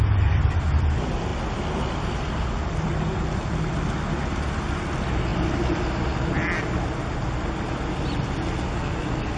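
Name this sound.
duck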